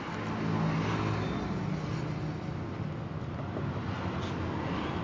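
Yamaha Mio Z scooter engine running steadily with its CVT open, the drive belt and roller housing removed, and a low steady hum.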